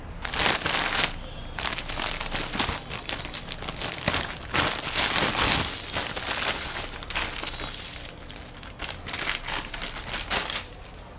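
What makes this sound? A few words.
plastic bag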